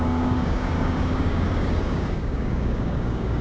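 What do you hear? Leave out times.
BMW GS motorcycle engine under way at road speed, with a constant rush of wind.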